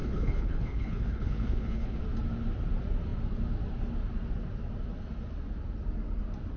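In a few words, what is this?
traffic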